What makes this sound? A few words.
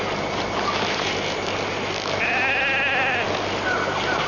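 jungle ambience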